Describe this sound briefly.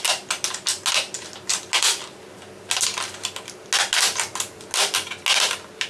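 Plastic lipstick tubes and liquid-lipstick bottles clicking and clacking against each other and a clear acrylic organizer tray as they are picked up and set back in rows. The taps come in quick irregular clusters.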